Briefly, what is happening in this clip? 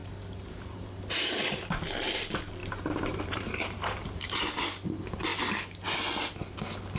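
Jjajang ramen noodles being slurped and chewed, with chopsticks clicking and scraping against the bowl as the noodles are mixed and lifted.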